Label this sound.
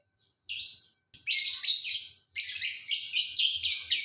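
lovebird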